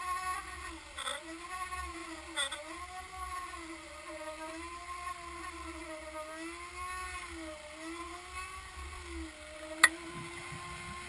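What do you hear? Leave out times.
Boat motor heard underwater through a towed camera's housing.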